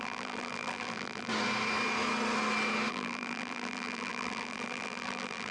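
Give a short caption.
Vacuum cleaner running steadily: an even motor hum and a thin high whine over the rush of air.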